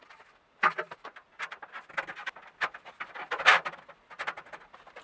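Thin sheet-steel drywall studs scraping and clinking as they are handled and slid into their tracks: irregular clicks and short rasps, the loudest a little over three seconds in.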